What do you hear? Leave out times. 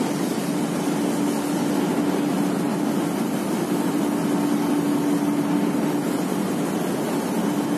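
Cotton-waste recycling machines running: a steady, loud mechanical din of the opening and cleaning line with its blower fans and belt drives.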